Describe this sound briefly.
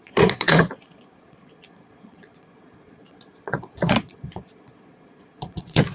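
Kitchen shears and hands working raw chicken legs on a wooden cutting board: scattered short snips, knocks and wet handling sounds.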